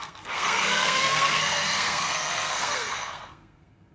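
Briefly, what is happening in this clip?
Cordless drill turning a Powerfix 90-degree angle drill attachment to back a screw out of wood.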